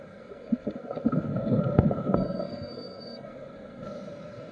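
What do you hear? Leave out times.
Scuba regulator breathing heard underwater.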